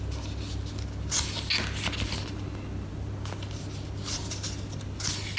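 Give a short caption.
Pages of a glossy paper booklet being turned by hand: several brief, soft paper rustles, with a faint low hum underneath.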